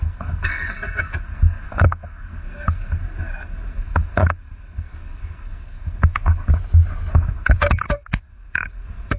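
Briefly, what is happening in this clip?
Radio-controlled scale rock crawler knocking and scraping its tyres and chassis on granite rock, a scatter of sharp knocks and clicks over a steady low rumble.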